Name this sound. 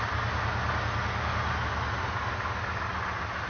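motorcycle engine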